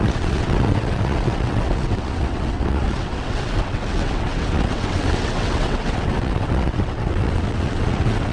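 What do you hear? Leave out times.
Wind rushing over the microphone of a moving motorcycle, a loud, steady roar that covers the engine and road noise.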